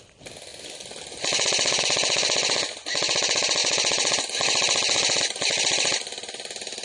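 Airsoft electric rifle, a Bravo RDW with a Systema motor, mosfet and 7.4 V battery, firing on full auto in three or four bursts with short breaks between them.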